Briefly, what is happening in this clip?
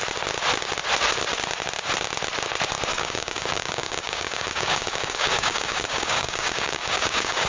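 Svea 'Hong Kong Fountain' ground-fountain firework burning: a steady hissing spray of sparks with dense crackling all through.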